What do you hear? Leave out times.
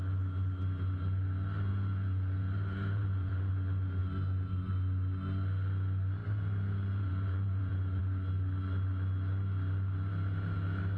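DJI Phantom quadcopter's four electric motors and propellers whirring steadily in flight, heard from the GoPro mounted on the drone; the pitch wavers slightly as the motors adjust speed.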